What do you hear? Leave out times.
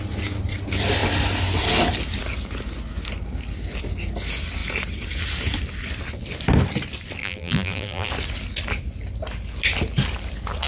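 Close-miked eating: biting and chewing flaky pastry and fries.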